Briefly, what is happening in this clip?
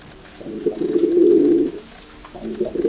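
Domestic pigeon cooing.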